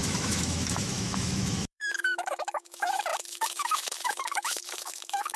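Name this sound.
plastic bag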